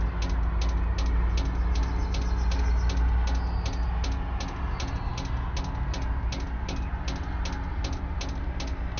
St.Lubentius, Dietkirchen - drain, drops, cars, bells
this remarkable and very old church, St.Lubentius, sits on a huge rock over the river Lahn. drops in a drain after a short rain, a few church bells, distant cars, unfortunately.
(Sony PCM D50, DPA4060)